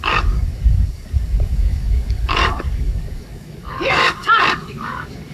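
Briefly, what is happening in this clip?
Small dog's short, sharp barks in quick groups of several.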